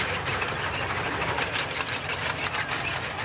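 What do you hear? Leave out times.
A T-34 tank driving past, its heavy diesel engine running steadily with a fine clatter of steel tracks over it.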